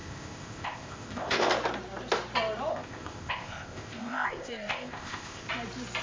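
Wooden spurtles clatter out of a utensil drawer, then scrape and knock against a stainless skillet as they turn thin-sliced chip steak and onions. The meat sizzles in the pan, with a string of sharp knocks and scrapes, the loudest about a second in.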